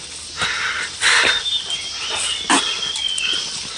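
Footsteps on a concrete path: a few separate steps and scuffs while walking, with a thin high steady tone in the background around the middle.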